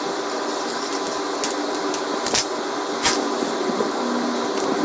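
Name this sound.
landing gear parts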